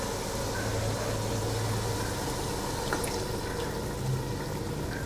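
Tomato-onion masala simmering with a low, steady bubbling in a pot on a low flame, as yogurt is added; a faint tap about three seconds in. A steady low hum underneath.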